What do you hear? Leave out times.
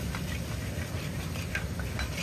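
Metal spatula scraping and clanking against a wok as eggs are stirred and scrambled in it.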